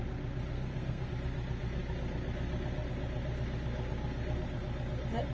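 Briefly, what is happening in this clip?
Tractor engine running steadily while the front loader is raised, getting gradually louder.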